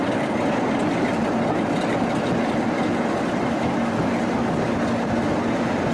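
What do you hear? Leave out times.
Diesel locomotive engine working hard under power (enthusiasts' "thrash"), heard loud and steady from the cab window as the train moves, with wheel and rail noise and a few sharp clicks.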